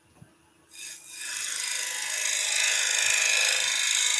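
Turning tool cutting into wood spinning on a lathe, a steady hissing scrape. It breaks off at first and resumes about a second in. The cut is forming a small dovetailed foot for chuck jaws to grip. A faint steady hum of the lathe runs underneath.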